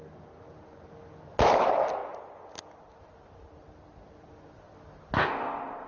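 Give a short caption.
Three shots from a Rock Island Armory AL9.0 9mm revolver firing Armscor 115-grain ball.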